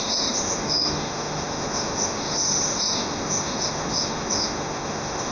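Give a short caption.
Small songbirds chirping and twittering, many short high calls overlapping, over a steady background hiss.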